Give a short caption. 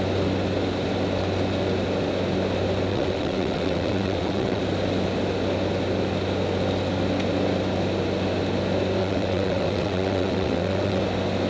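X-Air Hanuman ultralight's engine and propeller running at a steady, unchanging pitch through the takeoff roll and climb-out, heard from inside the cockpit.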